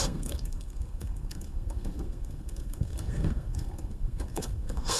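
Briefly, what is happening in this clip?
Computer keyboard being typed on, a steady run of quick, faint key clicks as a sentence is typed out.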